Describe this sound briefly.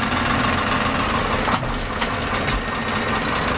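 Tractor diesel engine running steadily, heard from inside the cab, while the hydraulic tipping trailer behind it is raised to unload manure. A single brief click is heard late on.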